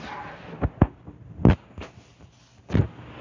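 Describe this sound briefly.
Knocks and thumps.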